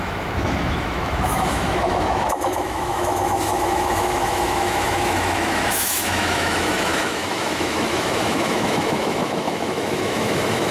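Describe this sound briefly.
Diesel-hauled freight train of box wagons passing close by.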